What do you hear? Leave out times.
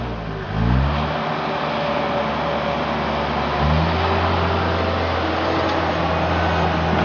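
1995 Gehl 5625SX skid steer loader's engine running as the machine drives and works.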